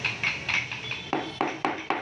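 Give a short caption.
Small hammer tapping inlay strips down into their grooves in a wooden panel.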